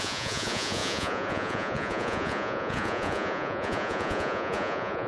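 Fireworks: a dense, unbroken run of rapid sharp cracks from many crackling effects going off at once.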